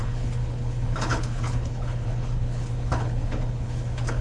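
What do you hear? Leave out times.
Scattered clicks and knocks as the dryer's control-panel faceplate is handled and clipped back into place, over a steady low hum.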